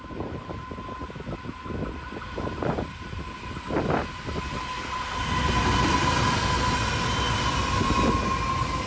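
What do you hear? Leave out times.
Diesel-hauled intermodal container freight train running through a station.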